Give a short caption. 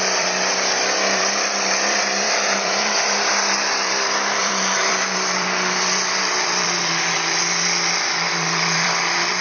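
Modified diesel farm tractor at full throttle pulling a weight-transfer sled.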